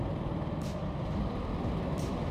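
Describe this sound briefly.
Go-kart engines running with a steady low rumble, heard from the driver's seat.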